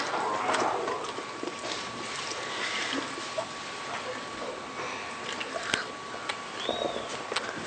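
A dog chewing and licking at a rubber Kong toy, working food out of it, with irregular clicks and wet smacks.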